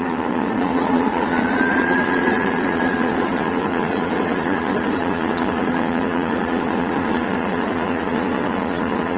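A diesel locomotive idles steadily while standing at the platform. A faint rising whine can be heard about one and a half seconds in.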